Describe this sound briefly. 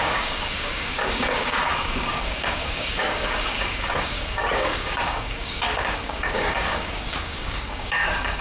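A utensil stirring and scraping in a pot of beans frying with a faint sizzle. The scrapes and clinks come irregularly.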